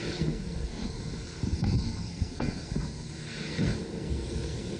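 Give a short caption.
Scattered knocks and clatter of workshop handling, a few at a time.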